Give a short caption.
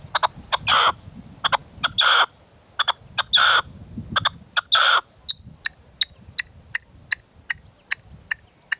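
Caged red-legged partridge decoy calling.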